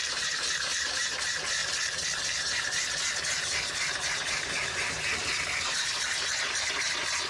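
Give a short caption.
Pet grooming vacuum running steadily, its hose and rake head sucking loose undercoat out of a Shetland sheepdog's coat.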